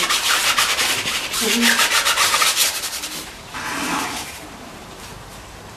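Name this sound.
canvas rubbing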